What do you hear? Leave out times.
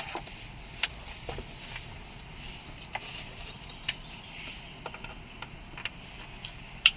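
Hands handling wiring plugs and plastic centre-console trim.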